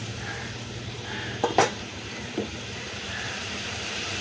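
Cauliflower and potato pieces sizzling in masala with a little water in a kadai, a steady sizzle that swells slightly near the end. A few sharp knocks sound about two seconds in.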